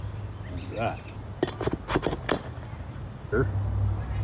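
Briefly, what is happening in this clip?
Steel cart parts (axle and wheel hardware) clinking and knocking as they are handled, with several sharp knocks.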